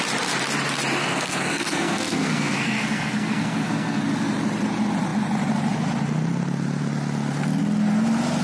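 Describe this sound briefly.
Ferrari Roma's 3.9-litre twin-turbo V8 driving off and accelerating.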